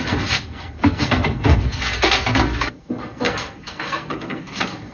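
Gas furnace's sheet-metal blower housing being slid and worked into its mounting rails: metal scraping with a run of knocks and clunks, growing sparser and quieter about halfway through.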